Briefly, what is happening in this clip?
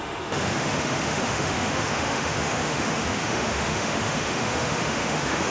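Shallow mountain creek rushing over rocks.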